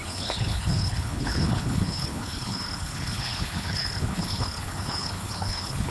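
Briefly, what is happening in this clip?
Rural outdoor ambience: scattered bird calls, including crows cawing, over a steady high insect drone and the low steady hum of a distant passing train.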